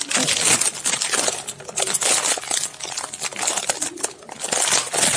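Plastic snack packet crinkling and crackling as it is handled, in quick irregular bursts.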